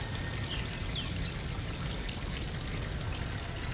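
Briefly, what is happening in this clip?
Water trickling and pouring steadily into a garden koi pond, with faint bird chirps.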